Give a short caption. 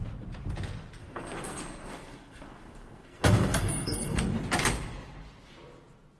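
Vintage traction elevator car travelling in its shaft.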